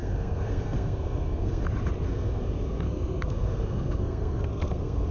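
Steady low outdoor rumble with a few faint ticks scattered through it.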